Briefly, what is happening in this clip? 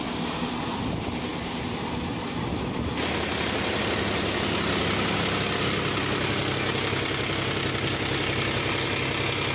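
Mahindra tractor's diesel engine running steadily under load, driving a paddy thresher, together with the thresher drum's steady noise as paddy is fed through.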